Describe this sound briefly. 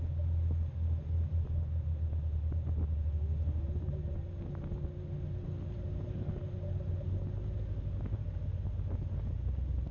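Jeep Cherokee's engine running steadily as the Jeep drives across soft beach sand, a deep rumble heard from just over the hood.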